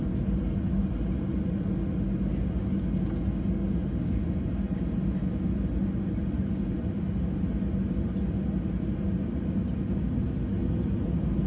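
Cabin sound of a Boeing 737-700 taxiing, its CFM56-7B engines at idle: a steady low rumble with a constant hum, with no change in engine power.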